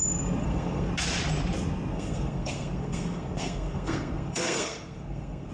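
Kitchenware being handled: a clink of dishware less than half a second in, then two short scraping sounds, with light ticks and taps between.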